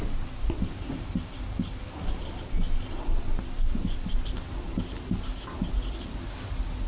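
Marker pen scratching and squeaking faintly across paper in many short strokes, with soft taps as the tip touches down.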